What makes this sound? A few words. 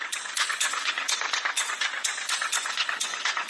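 surf and crabs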